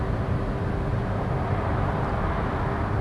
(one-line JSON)
{"title": "Șoseaua Nicolae Titulescu, București, Romania - Quiet night during lockdown", "date": "2020-05-01 22:00:00", "description": "Quiet night time, in a usually very crowded intersection. Dogs barking and an ambulance passing by.", "latitude": "44.45", "longitude": "26.08", "altitude": "89", "timezone": "Europe/Bucharest"}